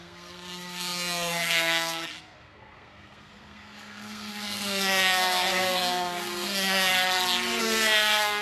British Motorcycle Grand Prix 2004 ... 250 warm up ... one point stereo mic to minidisk ...